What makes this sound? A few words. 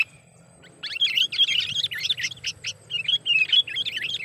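bulbul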